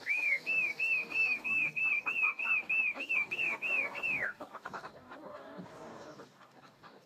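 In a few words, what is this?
chicken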